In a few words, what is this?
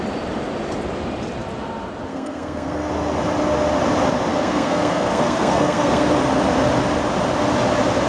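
diesel locomotive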